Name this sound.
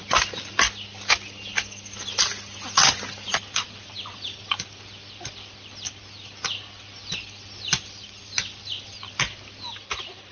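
knocks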